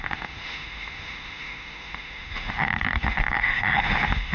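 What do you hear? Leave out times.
A small racing trimaran under sail: a steady rush of water and wind on the deck-mounted camera's microphone.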